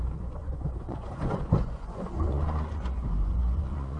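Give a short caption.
Vauxhall Astra Mk3 driving over a rutted dirt track, heard from inside the cabin: a steady low engine and road rumble with scattered knocks and rattles as it goes over bumps.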